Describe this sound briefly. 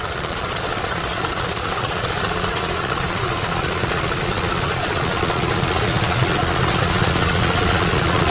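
A Class 50 diesel-electric locomotive (English Electric 16-cylinder engine) approaching at the head of a passenger train, growing steadily louder, with a high whine that climbs slowly in pitch.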